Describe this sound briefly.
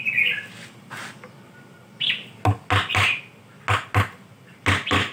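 A hammer knocking on a wooden lid set on top of a hollow palm-log bee hive.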